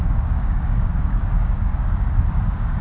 Moorlinse, Berlin Buch - near the pond, ambience
13:19 Moorlinse, Berlin Buch
Deutschland, December 2020